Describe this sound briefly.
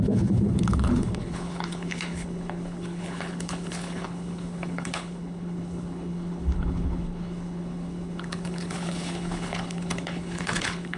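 Stone pestle pressing and tapping in powdered block gym chalk in a stone mortar: soft dull knocks.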